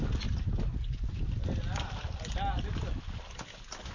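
Steady low rumble of wind on the microphone on a fishing boat's open deck, easing near the end. A few sharp knocks sound through it, and a voice calls out briefly a little past halfway.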